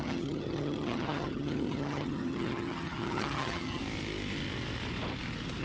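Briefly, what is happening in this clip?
Husqvarna dirt bike engine running hard under the rider, revving up and easing off as the bike speeds up out of a corner and slows into the next.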